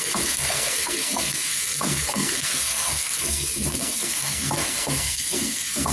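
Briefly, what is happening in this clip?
Beef and potatoes sizzling in a pot while a spoon stirs them.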